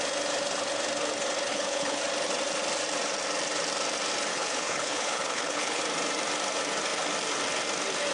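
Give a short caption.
35mm cinema film projector running, film passing through the gate and sprockets, with a steady, even mechanical noise.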